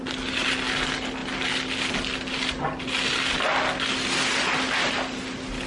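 Tissue paper rustling and crinkling in irregular bursts as a pleated paper fan decoration is handled and spread open by hand.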